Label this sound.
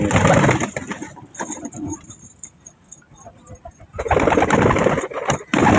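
pigeon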